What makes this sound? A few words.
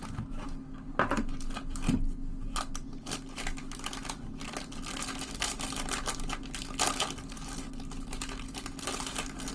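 foil wrapper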